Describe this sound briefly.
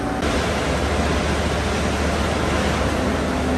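Steady running noise of a steel rebar rolling mill's machinery: an even rushing noise with a few held hums.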